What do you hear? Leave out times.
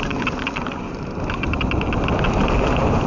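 Canyon Strive enduro mountain bike on Onza tyres ridden fast down a dirt and gravel trail: the tyres crunch and skid over loose ground while the bike rattles and clicks over bumps.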